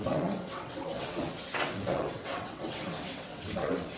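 Steam tug's engine running, with repeated hissing chuffs and mechanical clatter over a steady steam hiss.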